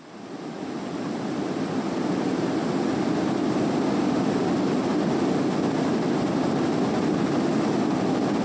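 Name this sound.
room noise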